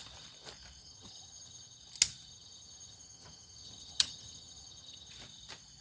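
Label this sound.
stick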